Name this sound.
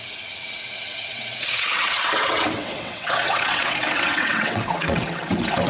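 underwater thruster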